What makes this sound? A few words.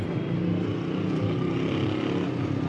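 vehicle engine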